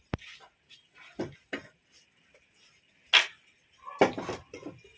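Scattered sharp knocks and clicks of bricks being tapped and handled on a freshly laid brick wall. The sharpest click comes a little past three seconds in, and a heavier knock follows just after four.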